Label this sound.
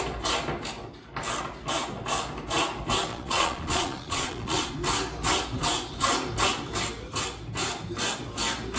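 ratchet wrench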